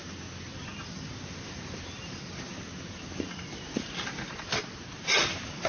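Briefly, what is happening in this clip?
Steady high-pitched insect drone.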